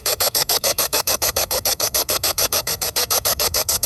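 Spirit box scanning radio frequencies: a steady hiss of static chopped into about ten short bursts a second as it sweeps from station to station.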